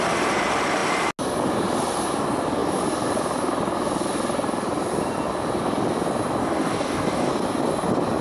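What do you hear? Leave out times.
MV-22 Osprey tiltrotors running on the ground, with a dense steady rotor and turbine noise.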